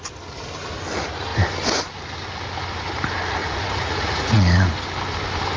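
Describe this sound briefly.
A steady rushing noise that grows steadily louder.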